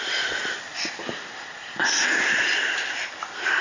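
Soft, wheezy breathing: three noisy breaths, the loudest one about two seconds in.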